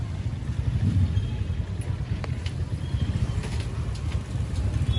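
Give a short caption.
Street ambience: a steady low rumble of road traffic.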